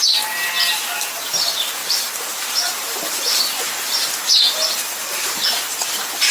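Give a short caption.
Small birds chirping in short, high calls scattered throughout.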